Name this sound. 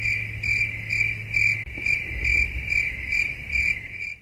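cricket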